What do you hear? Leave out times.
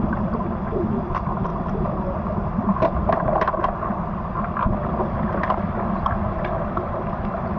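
Muffled underwater churning of pool water and bubbles from swimmers kicking with fins during an underwater hockey game. Scattered sharp clicks and knocks run through it.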